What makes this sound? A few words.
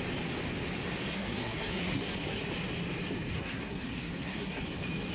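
freight train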